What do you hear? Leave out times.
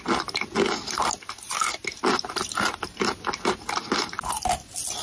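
Chalk being bitten and chewed close to the microphone: a dense, steady run of quick crackly crunches and mouth clicks.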